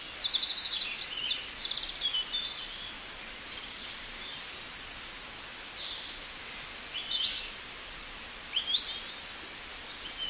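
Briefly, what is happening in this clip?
Small birds chirping and twittering quietly, many short overlapping calls and trills, over a faint steady hiss.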